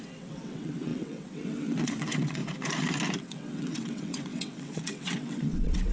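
Handling noises: scattered light clicks and rustles, bunched about one and a half to two and a half seconds in and again near the end, over a steady low hum.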